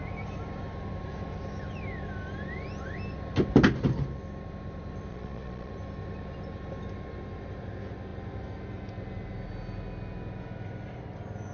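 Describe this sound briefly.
Samsung front-loading washing machine running.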